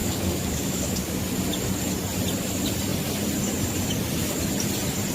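Steady outdoor nature ambience: a continuous high insect note over an even hiss, with faint short high chirps about once a second.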